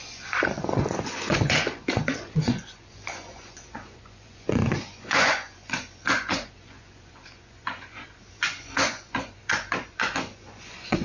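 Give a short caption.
Scattered sharp clicks and knocks of a baby stroller's metal frame and plastic fittings being handled as the rear brake bar is fitted.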